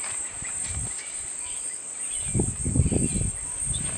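A steady high-pitched chorus of insects, with faint short bird chirps over it. From about halfway through, low rumbling bumps join in.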